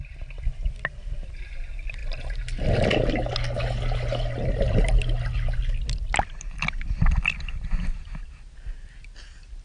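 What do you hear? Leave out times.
Swimming-pool water splashing, gurgling and bubbling around an action camera as it dips in and out of the surface, with a steady low hum underneath.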